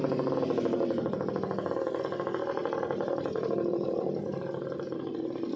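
A small engine running with a fast, even putter that eases a little near the end.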